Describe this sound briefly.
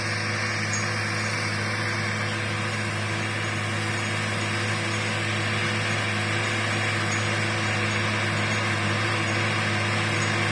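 New Holland TS6.125 tractor's diesel engine running steadily under load while pulling a ridging and ammonia-applicator toolbar through soil. It grows steadily louder as the tractor approaches.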